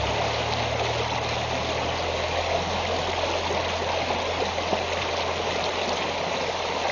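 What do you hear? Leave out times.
Shallow winter stream running over and around rocks: a steady, unbroken rush and babble of flowing water.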